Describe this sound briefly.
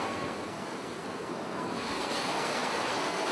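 Sea surf breaking on a sandy beach.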